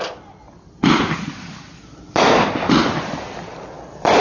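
Consumer aerial fireworks going off in a string: five sharp bangs over about four seconds, each trailing off in a fading echo before the next.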